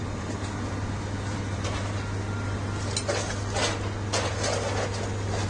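Electric motor of a kharra/mava supari-cutting machine running with a steady low hum, with a few sharp metallic clicks over it in the second half.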